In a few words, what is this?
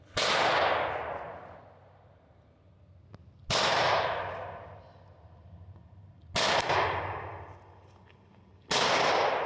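pistol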